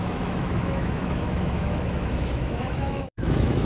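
Steady outdoor background noise like road traffic, with faint voices. It cuts out suddenly for a moment a little over three seconds in.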